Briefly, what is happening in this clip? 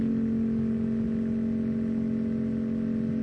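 2019 Yamaha MT-07's parallel-twin engine running through an Akrapovic full exhaust system while the bike cruises at a steady speed.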